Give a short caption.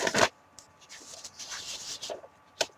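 Paper rustling in several short bursts as the pages of a stuffed paper calendar diary are turned and handled.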